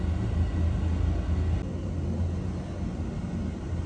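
Steady low hum of indoor ventilation, its higher hiss changing abruptly about two seconds in.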